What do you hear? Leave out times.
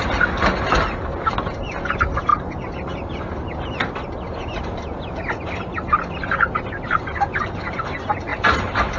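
Chickens calling in many short, repeated calls: chicks peeping and hens clucking.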